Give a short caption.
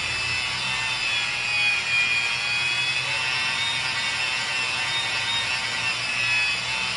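Electric angle grinder fitted with a buffing pad running steadily against a freshly painted scooter body panel, its high whine wavering slightly in pitch as it is pressed on and eased off the paint.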